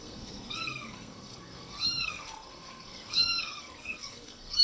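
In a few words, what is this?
kitten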